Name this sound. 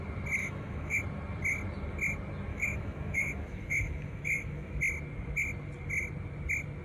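cricket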